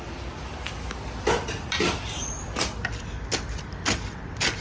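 Shovel blade chopping down into soft garden soil, a sharp crunching strike about every half second to second, starting about one and a half seconds in.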